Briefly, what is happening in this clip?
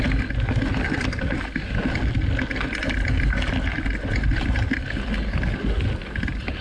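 Mountain bike riding over a dirt singletrack, heard from a camera mounted on the bike: wind noise on the microphone with tyre noise and irregular rattles and clicks from the bike over bumps.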